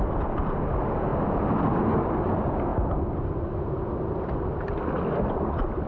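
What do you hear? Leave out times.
Shallow sea water washing and swirling around mussel-covered rocks, heard close up as a loud, steady rumbling churn, with a few sharp clicks.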